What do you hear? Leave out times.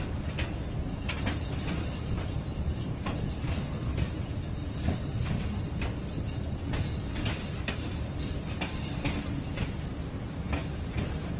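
Passenger train running at speed, its wheels clattering over the rail joints with a steady rumble and many sharp clicks.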